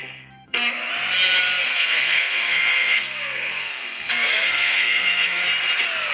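Milwaukee corded circular saw spinning up and cutting through a plywood sheet in two runs: one of about two and a half seconds, a short stop, then a second run of about three seconds.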